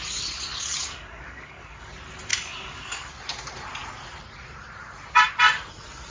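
A vehicle horn gives two short honks in quick succession about five seconds in, over steady street background noise. A few light clicks come a couple of seconds before the honks.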